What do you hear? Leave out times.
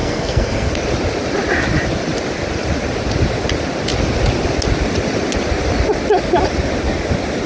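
Steady rushing noise of wind buffeting the microphone.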